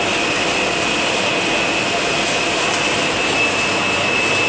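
Steady rushing, bubbling water from aerated live-fish tanks, with a thin steady high whine over it.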